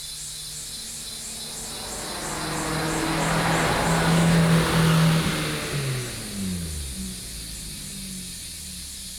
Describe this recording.
Cicadas cry, Binaural recordings, Sony PCM D100+ Soundman OKM II